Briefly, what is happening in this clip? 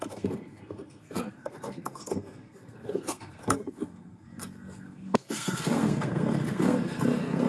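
Small scattered clicks and scrapes as a steel screw eye is twisted into a pine board.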